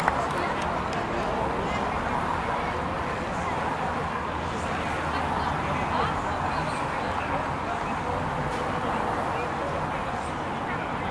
Champs Elysées, Paris - Le Tour/Tour de France 2010, Tour de France, Final Lap, Champs Elysées, Pari
Crowd, commentary, support vehicles, cyclists, on the final lap of the Tour de France 2010, Champs Elysées, Paris.